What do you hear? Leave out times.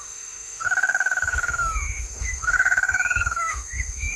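An animal calling.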